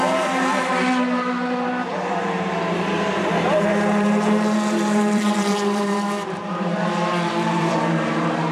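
Several four-cylinder stock car race engines running at speed together, their overlapping pitches shifting as the cars lap and pass.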